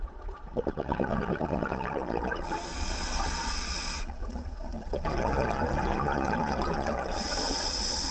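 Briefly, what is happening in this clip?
Scuba diver breathing through a regulator, heard underwater.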